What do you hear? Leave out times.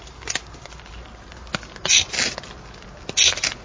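A knife carving dry wood: a run of small cuts and clicks over a low steady hum.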